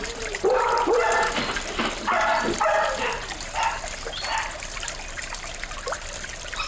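Dogs barking in short bouts, two louder clusters in the first half and fainter yaps later, over the steady trickle of a small pond fountain.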